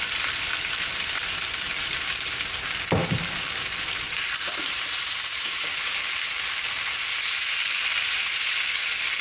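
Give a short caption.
Mashed potatoes frying in ghee in a pan, sizzling steadily as their water cooks off.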